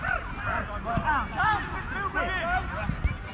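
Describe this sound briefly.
Distant shouts and calls from footballers across an outdoor pitch. Scattered low thuds sound under them.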